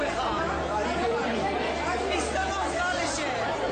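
Several people talking over one another: a woman speaking into a handheld microphone amid crowd chatter.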